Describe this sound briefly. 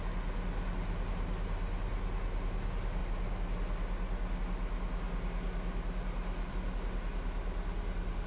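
Steady low drone of a large engine running at an even, unchanging speed.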